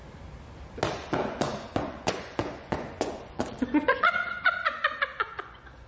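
Sneakers slapping together as legs kick in the air, a quick series of sharp claps about three a second. From about three and a half seconds in, a run of squeaks joins the slaps, which stop about five and a half seconds in.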